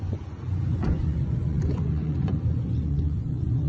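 Steady low rumble of a 2017 Chevrolet Malibu idling, with one sharp knock about a second in and a few fainter clicks after it.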